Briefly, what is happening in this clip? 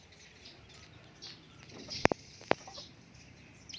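Small birds chirping faintly and often, with a handful of sharp clicks scattered through.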